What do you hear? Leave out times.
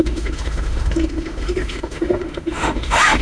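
Cordless drill-driver working screws into a plastic junction box.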